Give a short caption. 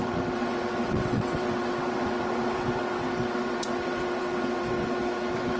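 Steady electric hum of a blower fan on the chimney of a miniature steam locomotive, drawing the fire while it is being lit.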